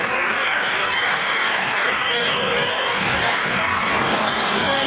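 Steady crowd noise in a gym during a basketball game, with sneakers squeaking on the court now and then.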